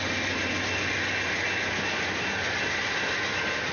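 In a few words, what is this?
passenger train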